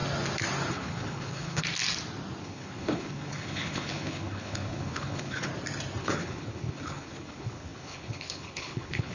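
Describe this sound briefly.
A small dog crunching and chewing murukku, a crisp fried snack, from a plastic bowl.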